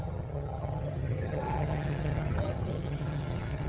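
Busy street market ambience: several people talking indistinctly over a steady low rumble of traffic and motor scooters, with one sharp click about two and a half seconds in.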